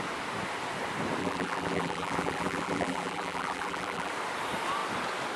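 Small, calm-day waves washing and breaking onto a sandy beach in a steady hiss of surf, with wind buffeting the microphone.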